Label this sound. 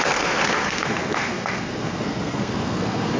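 applause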